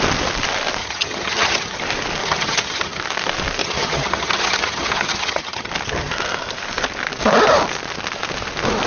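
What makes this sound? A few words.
rain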